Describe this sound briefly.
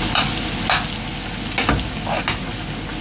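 Mixed vegetables sizzling steadily in a frying pan as cooked rice is ladled in and stirred.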